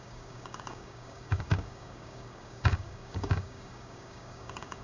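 Computer keyboard keystrokes as coordinate numbers are typed into cells, coming in small clusters of a few taps with pauses between them.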